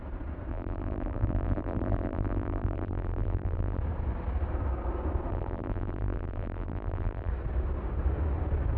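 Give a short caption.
Jet airliner engines running on the runway as a steady low rumble with a rushing hiss.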